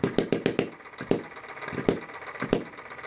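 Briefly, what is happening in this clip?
Quarter-scale single-cylinder hit-and-miss model engine (1-inch bore and stroke) being spun over by hand on its flywheel.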